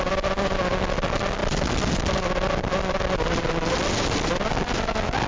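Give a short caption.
Realacc X210 racing quadcopter's brushless motors and propellers whining in flight, a steady buzzing drone of several pitched tones over a rush of air.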